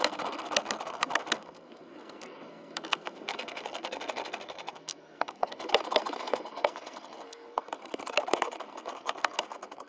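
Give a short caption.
Screwdriver with a T30 Torx bit backing screws out of the jet ski's plastic storage-bin mount.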